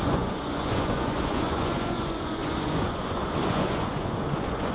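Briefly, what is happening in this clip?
Emax 2805 2800kv brushless motor spinning an APC 5x5E prop on a foam-board flying wing, heard from the onboard camera: a steady propeller whine over rushing wind noise.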